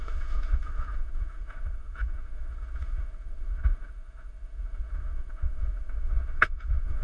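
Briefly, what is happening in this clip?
Mountain bike descending rocky singletrack: wind rumbling on the on-bike camera's microphone over the rattle of the bike and tyres on loose stones, with several sharp clicks and knocks from the bike hitting rocks.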